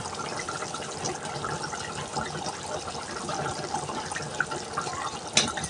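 Chicken curry simmering in an aluminium pot on a gas stove, the sauce bubbling and popping faintly. A single brief click comes about five and a half seconds in.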